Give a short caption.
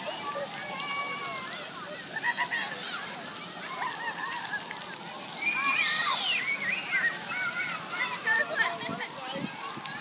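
Splash-pad water jets spraying and splattering onto wet pavement.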